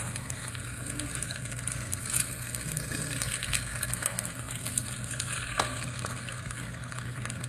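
Fried rice sizzling in a hot wok, a steady crackling hiss, with a couple of sharp taps and scrapes from a spatula stirring it.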